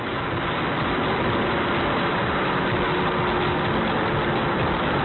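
Car driving, its engine and road noise a steady loud rush, picked up by a dashcam microphone inside the cabin.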